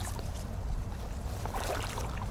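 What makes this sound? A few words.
water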